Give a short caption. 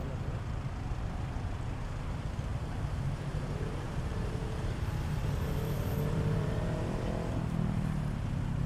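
Road traffic close by: engines of cars and trucks running in a steady rumble.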